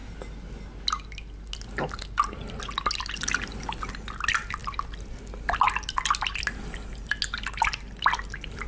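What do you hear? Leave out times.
Fingers dabbling in water in a hand-held ceramic bowl close to the microphone: irregular drips and small splashes coming in clusters.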